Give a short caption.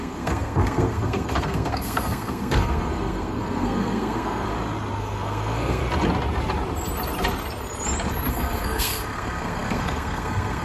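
Mack LEU front-loader garbage truck with a Heil Half/Pack body running, its diesel engine rumbling steadily under a scatter of sharp clanks and knocks.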